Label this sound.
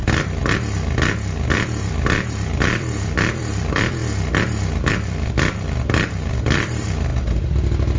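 motorcycle engine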